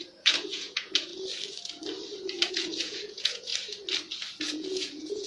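Scissors cutting through newspaper along a pattern line: a quick run of crisp snips and paper rustles, several a second, the sharpest about half a second in.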